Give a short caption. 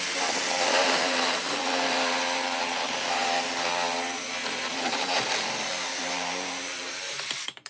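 Cordless reciprocating saw cutting through white PVC pipe.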